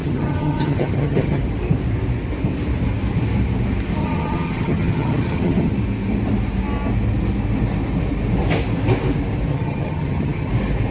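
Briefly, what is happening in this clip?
Running noise inside a moving LHB passenger coach: a steady low rumble from the train under way, with occasional short clicks and knocks.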